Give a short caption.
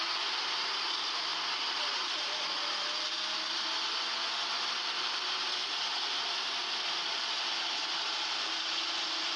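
Volvo bus with Wright body heard from inside the saloon while under way: a steady drone of engine, drivetrain and road noise with a heavy hiss. Faint tones in it slowly rise and fall as the speed changes.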